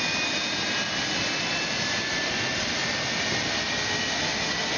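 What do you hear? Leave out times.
Airliner turbofan jet engine starting on the ground for its first run after installation. Its whine slowly rises in pitch as it spools up, over a steady rushing noise.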